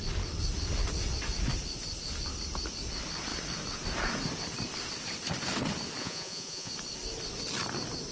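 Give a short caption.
Steady high-pitched chorus of forest insects, several voices at different pitches, one pulsing rapidly. Scattered snaps and rustles in the undergrowth break through it now and then.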